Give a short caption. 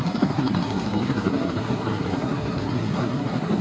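Wooden fishing boats' engines running steadily, a continuous low drone.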